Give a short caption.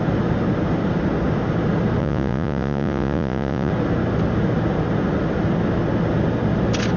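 Steady mechanical hum inside the closed cabin of a Kombi minibus.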